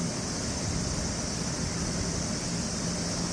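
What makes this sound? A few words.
insects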